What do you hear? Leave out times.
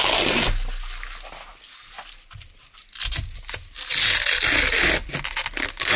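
Hook-and-loop (Velcro) circle patches being peeled off a Velcro board and pressed back on.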